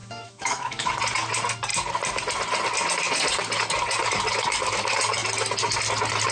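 Metal spoon beaten fast inside a ceramic mug, whisking coffee: a rapid, continuous clatter that starts about half a second in.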